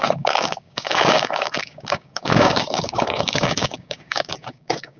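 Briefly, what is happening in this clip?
Plastic wrapper of a Panini Prizm Fast Break basketball card pack being torn open and crumpled.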